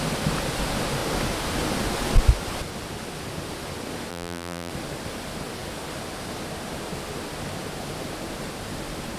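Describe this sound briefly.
Steady rush of a tall waterfall pouring onto rocks.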